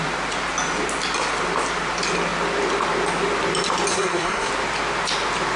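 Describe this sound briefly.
Eating utensils clicking and tapping lightly against bowls and plates at irregular moments during a meal, over a steady background hiss.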